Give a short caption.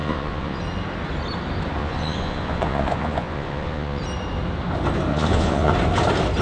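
Melbourne tram running along street track past a stop, with steady rumble and rail noise from its wheels on the rails, over city street noise.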